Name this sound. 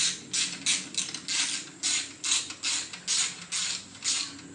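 ratchet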